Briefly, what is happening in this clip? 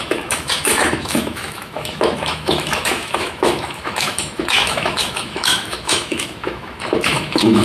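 Close-up eating sounds: chewing and biting into raw chili peppers and balado eggs with rice, many small crunches and wet mouth clicks.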